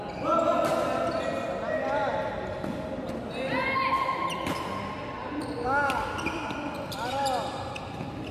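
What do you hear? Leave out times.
Badminton players' court shoes squeaking in short chirps on the hall floor, mixed with sharp racket strikes on the shuttlecock, ringing a little in a large hall. Voices are heard in the background.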